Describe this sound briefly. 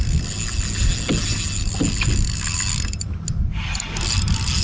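Spinning reel being worked as a hooked bonefish is played on the line: a steady high whine with a few clicks from the reel's gears. Low wind rumble on the microphone underneath.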